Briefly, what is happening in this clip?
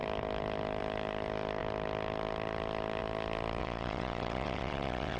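Modified Honda GX160 single-cylinder four-stroke engine of a minibike running at high, steady revs at speed.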